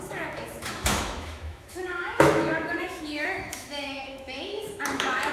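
A woman speaking to an audience, broken by two sharp knocks: one about half a second in and a louder one just before halfway.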